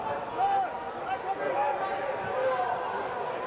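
Distant, overlapping shouts and calls of footballers on the pitch, carrying across an empty stadium with no crowd noise.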